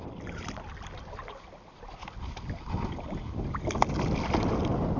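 Wind buffeting the action camera's microphone over water slapping the kayak's hull, growing louder from about two seconds in. Near four seconds in, a short splash as the hooked bass thrashes at the surface beside the kayak.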